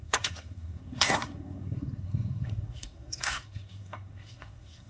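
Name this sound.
deep frying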